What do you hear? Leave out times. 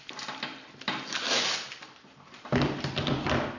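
Plastic body panels and the seat of a snowmobile being handled and fitted by hand: irregular scraping and rustling.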